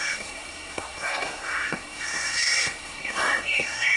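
Crows cawing: a series of short, harsh caws spread over a few seconds, with a smaller bird chirping near the end. Faint regular taps of footsteps stepping on the paving.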